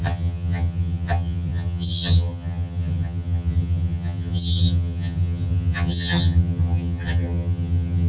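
Birds chirping, a few short high chirps a couple of seconds apart, over faint regular ticking about twice a second.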